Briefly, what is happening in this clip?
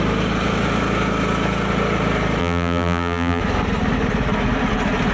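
Mini tractor's small engine running steadily under load as it drives through mud and water.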